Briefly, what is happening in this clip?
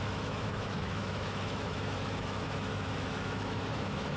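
Tractor diesel engines running steadily in the field.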